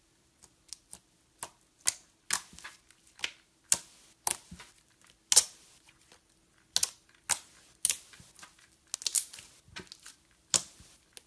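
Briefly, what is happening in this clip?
Thick beaded slime stretched and pulled apart by hand, giving dense crackling and tearing.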